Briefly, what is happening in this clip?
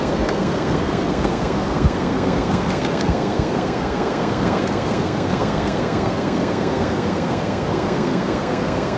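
Steady rush of a fast-flowing creek running over rocks.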